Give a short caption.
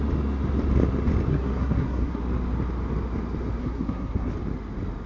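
Triumph Tiger Explorer's three-cylinder engine running on the move, heard through wind and road noise on a helmet camera.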